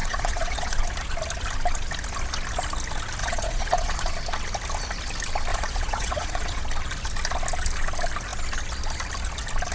A car passing nearby.
SD-702, Me-64, NOS
Uccle, Belgium, 10 January 2012, 11:03